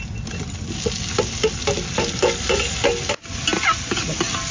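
Metal spoon stirring chopped tomatoes into frying onions in a metal pan, clinking and scraping against the pan about three times a second over a steady sizzle.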